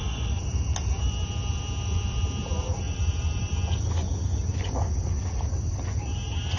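Steady chorus of insects trilling, high-pitched and continuous, with a sharp click about a second in and a fainter one near the end.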